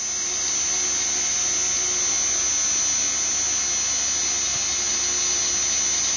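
Electric fan running steadily, a constant hum with a thin high whine, its airflow spinning the free-turning propeller of a small model plane.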